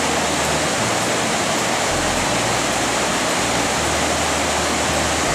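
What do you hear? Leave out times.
Whitewater of a swollen, muddy mountain river rushing over boulders in a rocky gorge: a loud, steady rushing of water.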